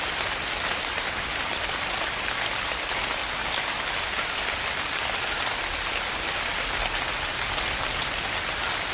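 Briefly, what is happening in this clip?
Steady rain falling, a dense even hiss with scattered sharper individual drop ticks.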